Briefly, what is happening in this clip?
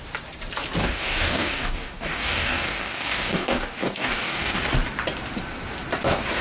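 Large cardboard boxes handled and set down on a carpeted floor.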